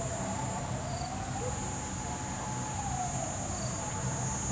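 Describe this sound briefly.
Insects shrilling steadily in a high band, with distant emergency-vehicle sirens.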